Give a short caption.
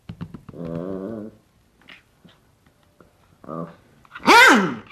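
Small dog growling in bouts while it mouths and nips at a hand in play.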